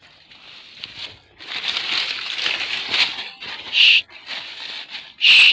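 Leaves and dry undergrowth rustling and crackling as a hunting dog and the person filming push through brush, louder from about a second in. Two short, sharp, loud high-pitched sounds come near the end, about a second and a half apart.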